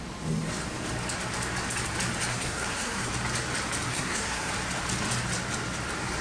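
HO-scale model train running along the track, a steady rolling hiss with many quick light clicks and a low motor hum underneath.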